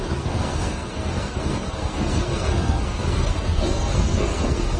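New York City subway D train running along the track, a steady low rumble without distinct clacks.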